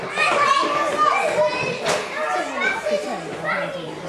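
Young children chattering and calling out over one another as they play, with a single sharp knock about halfway through.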